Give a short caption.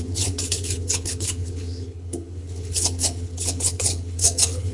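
A mason's trowel scraping and knocking on bricks and cement mortar while bricks are bedded: irregular sharp clinks and scrapes, over a steady low hum.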